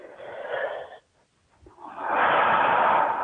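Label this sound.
breathing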